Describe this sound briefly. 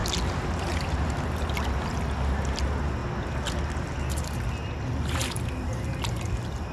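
Shallow river water lapping and trickling at the shoreline, with scattered small ticks and splashes over a steady low rumble.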